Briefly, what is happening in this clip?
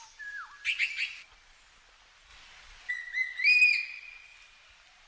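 Magpie calling over and over: short notes that sweep up and hold, each starting with a sharp click-like edge.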